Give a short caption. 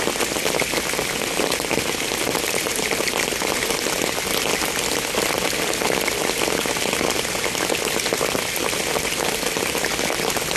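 Steady rain falling on a hard surface, with many separate drop hits heard through the hiss.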